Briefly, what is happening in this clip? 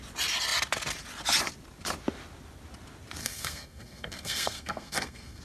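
Paper pages of a large softcover workbook being turned by hand, rustling and swishing several separate times at uneven intervals.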